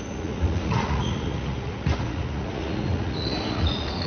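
A volleyball being struck twice, sharp smacks about a second apart, with sneakers squeaking on the wooden court in between and after.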